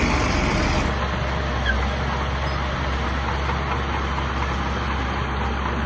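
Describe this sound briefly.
Heavy diesel earthmoving machinery running steadily with a deep rumble.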